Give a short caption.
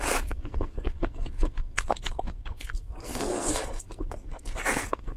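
Close-miked chewing and biting of sauced skewered food.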